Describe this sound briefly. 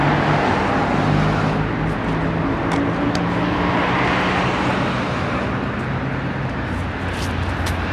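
Steady motor-vehicle and road traffic noise with an engine hum underneath, plus a few light clicks and rattles of plastic bottles being picked up and handled.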